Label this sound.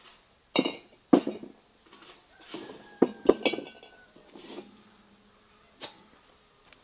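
glass jar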